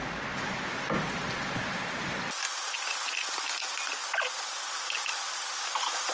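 Small clicks, crunching taps and scrapes of a ribbed funnel hose being worked into a tractor's hydraulic filler hole by a gloved hand, after a single knock about a second in.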